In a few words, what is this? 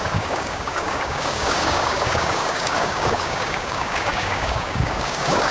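sea waves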